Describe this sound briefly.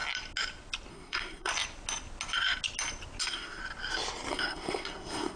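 Metal spoon clinking and scraping against a ceramic bowl while eating, as irregular short clicks.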